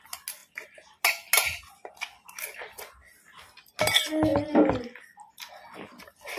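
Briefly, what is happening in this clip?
Metal spoon scraping and clinking against a ceramic plate as food is scooped up, in a run of sharp clicks.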